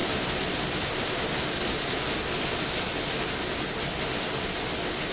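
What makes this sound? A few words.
rain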